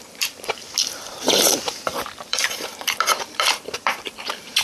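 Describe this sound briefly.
Close-miked chewing of a mouthful of namul bibimbap (rice mixed with seasoned vegetables).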